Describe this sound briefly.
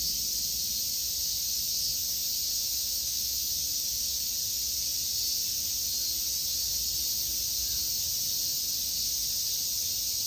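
A summer cicada chorus: a steady, loud, high-pitched sizzling hiss that does not let up.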